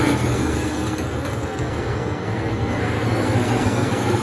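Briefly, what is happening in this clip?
Several dirt-track race cars running laps together, their engines blending into a steady droning rumble that swells and fades as the pack passes, heard from the grandstand.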